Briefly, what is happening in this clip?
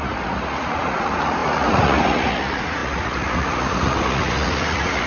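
Street traffic: cars passing on the road alongside.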